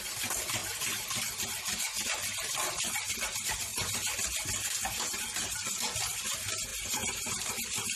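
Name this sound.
whisk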